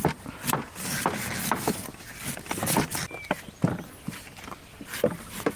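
Cleavers chopping and shaving the fibrous husks of young coconuts against wooden stumps: irregular sharp chops, about one or two a second, with some scraping between them.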